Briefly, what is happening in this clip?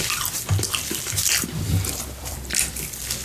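Close-miked eating: crisp fried hash brown patties crunching between the teeth, with many sharp crackles, and wet chewing of the cheese-topped bites.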